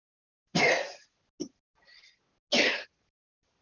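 Two short, breathy bursts of vocal noise from a person, about two seconds apart, with a faint click between them.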